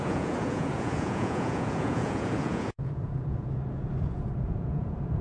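Rough storm surf whipped up by Tropical Storm Pabuk: waves breaking and crashing over a seawall, a steady loud rush of water with wind on the microphone. The sound cuts out for an instant about three seconds in, then comes back duller, with less hiss and a low rumble.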